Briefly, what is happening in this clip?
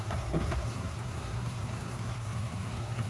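Chopped tomatoes sizzling steadily in melted butter in a frying pan on a gas burner.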